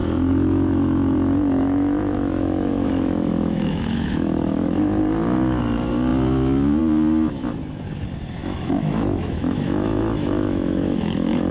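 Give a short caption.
Dirt bike engine revving up and down as it is ridden along a dirt trail, its pitch climbing and falling with throttle and gear changes, with other dirt bikes riding nearby.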